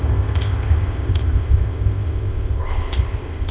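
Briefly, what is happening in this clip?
Irregular sharp clicks of a computer mouse and keyboard in use, about eight of them, over a steady low hum.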